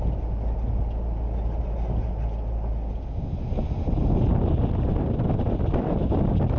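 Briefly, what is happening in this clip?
1956 Chrysler Imperial's 354 cubic inch Hemi V8 driving on the road: heavy engine and road noise with wind buffeting the microphone.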